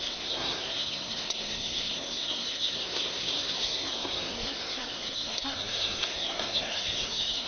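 Many day-old laying-hen chicks peeping at once, a dense, continuous chorus of short, high, falling cheeps.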